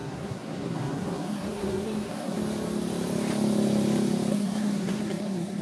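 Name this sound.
vehicle engine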